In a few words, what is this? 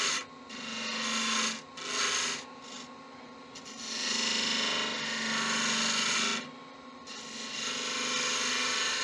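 wood lathe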